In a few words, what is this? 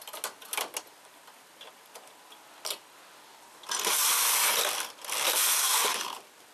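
knitting machine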